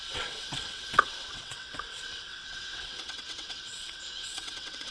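A trail runner's footfalls on a dirt woodland path as he passes close and runs away, with scattered light knocks and rustles and one sharp knock about half a second in, over a steady hiss.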